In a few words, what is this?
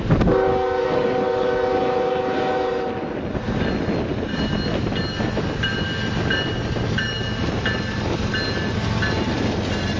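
freight train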